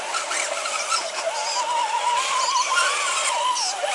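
Electric motor and gear whine of a radio-controlled scale crawler truck creeping up a dirt slope under light throttle, its pitch rising a little and then falling back as the throttle changes.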